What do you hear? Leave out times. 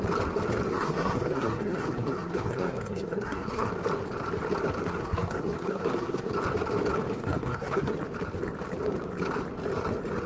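City bicycle with a wire front basket rattling continuously as it rides over cobblestones, the basket and frame clattering with each bump over the tyre noise.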